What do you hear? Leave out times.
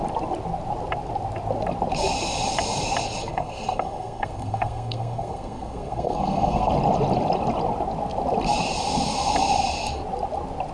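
Scuba diver breathing through a regulator, heard underwater.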